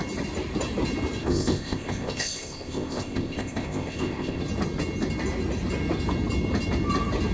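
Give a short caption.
Freight train of tank cars rolling past close by: a steady rumble and clatter of steel wheels on the rails.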